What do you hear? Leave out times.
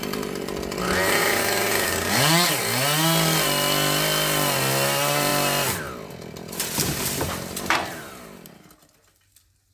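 Chainsaw cutting through a gum tree limb: two runs of revving under load with a lower idle between them.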